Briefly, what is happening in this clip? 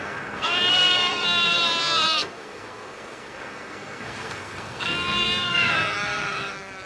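Sheep bleating.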